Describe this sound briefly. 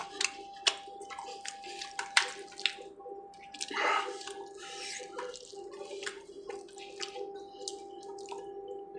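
Close-up wet eating sounds: chewing and lip-smacking with many sharp clicks, as fingers tear meat from a roasted chicken leg.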